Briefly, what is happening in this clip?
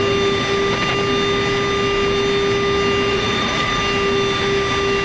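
Boeing 737-300 flight-deck noise during the landing rollout: a steady rush of engine and airflow noise with a constant hum over it, unchanging throughout.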